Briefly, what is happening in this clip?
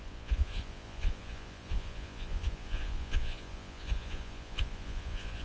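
Skiing downhill through deep powder snow, recorded by a body-worn camera: an uneven low muffled rumble from the run, with many irregular light clicks and ticks throughout.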